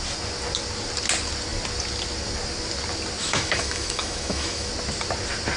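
One-week-old rough collie puppies suckling at their mother: faint, irregular small clicks and smacks, with a sharper click about a second in and another just past halfway, over a low steady hum.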